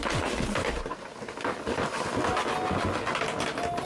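Hands working open a cardboard Pokémon card collection box: irregular clicks, taps and rustles of packaging being handled.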